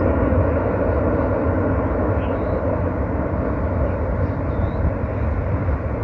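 Airbus A350 airliner landing, its Rolls-Royce Trent XWB jet engines giving a steady rumble that slowly fades as it touches down and rolls out.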